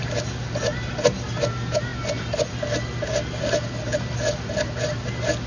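Small brush scrubbing the plastic base of an Olympia InfoGlobe, brushing dust off its dirty contacts, in faint even strokes about three a second.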